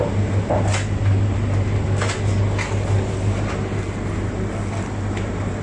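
Steady low hum of a grocery store's refrigerated display cases and ventilation, with a few scattered light clicks and knocks.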